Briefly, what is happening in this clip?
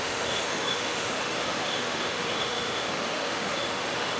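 Night rainforest insect chorus: high, pulsing trills repeating over a steady hiss.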